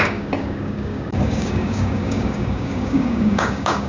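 A few scattered hand claps at the start, then a lull with faint room murmur, and the claps starting up again near the end.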